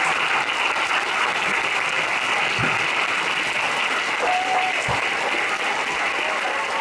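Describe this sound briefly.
Audience applauding.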